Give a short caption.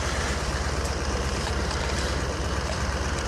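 A vehicle engine idling steadily with a low hum, with a few sharp clicks or knocks over it.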